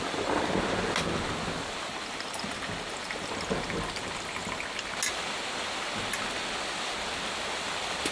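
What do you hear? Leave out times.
Steady hiss of rain falling.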